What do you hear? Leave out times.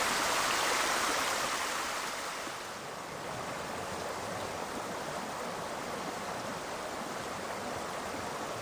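Stream cascading over rocks.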